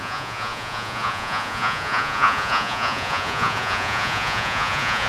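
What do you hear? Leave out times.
Model trains running past on the layout's track.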